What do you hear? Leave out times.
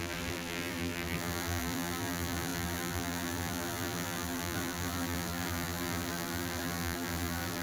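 Loud, steady rushing of churning river water over rapids and a rocky waterfall.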